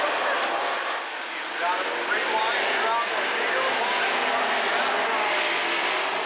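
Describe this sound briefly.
A pack of dirt-track stock cars racing, their engines revving up and down as they run the oval.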